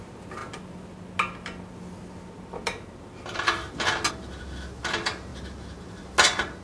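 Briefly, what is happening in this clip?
Scattered metallic clinks and knocks of a spanner, bolts and the exhaust silencer bracket as a motorcycle silencer is refitted, over a faint steady low hum.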